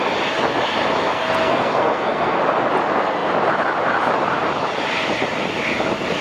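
Embraer E175 jet airliner's twin turbofan engines running steadily at taxi power, a continuous even rush of jet noise.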